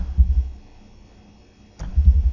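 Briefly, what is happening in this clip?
Typing on a computer keyboard: irregular keystroke clicks while a line of code is entered, with several short dull low thuds in between.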